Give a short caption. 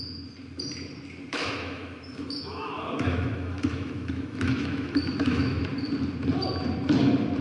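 Basketballs bouncing and dribbling on a hardwood gym floor, with short sneaker squeaks and players' voices calling out, all echoing in a large gym. A steady low hum runs underneath.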